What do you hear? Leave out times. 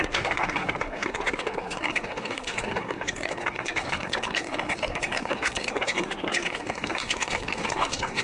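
Close-miked ASMR eating sounds: a steady stream of wet chewing, lip smacks and clicks as rice and curry are eaten by hand, with the squish of fingers mixing the rice.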